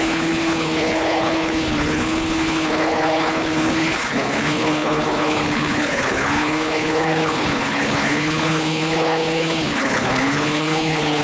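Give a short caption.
BCH 400 T petrol brushcutter with a trimmer head, running at high throttle while cutting grass.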